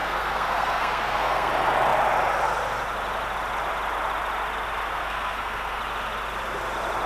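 Boeing 727 jet airliner in flight, its three Pratt & Whitney JT8D turbofan engines making a steady rushing jet noise that swells briefly about one and a half to two and a half seconds in.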